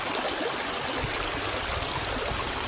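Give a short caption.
River water flowing steadily over rocks, a continuous rushing.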